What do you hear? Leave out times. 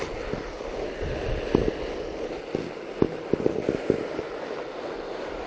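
A fat bike with 4.5-inch tires rolling over snow, giving a steady rushing noise of tires and wind on the microphone.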